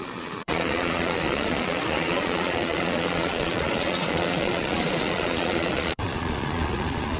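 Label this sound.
stream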